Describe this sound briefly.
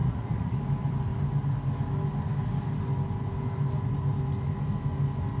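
Kelana Jaya line driverless LRT train, a linear-induction-motor car, heard from inside at the front as it pulls out of a station and runs along the elevated track. A steady running rumble is overlaid with a steady electric whine.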